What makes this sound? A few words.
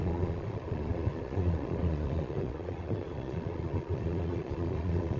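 train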